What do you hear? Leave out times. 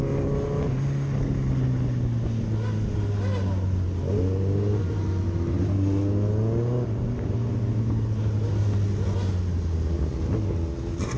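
Motorcycle engine heard from the rider's own bike, repeatedly rising in pitch as it accelerates and dropping back as it eases off or shifts gears, over a constant rush of wind and road noise.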